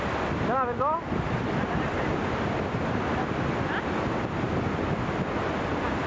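Large waterfall rushing onto rocks: a loud, steady, dense wash of falling water. A short pitched voice call cuts through it about half a second in.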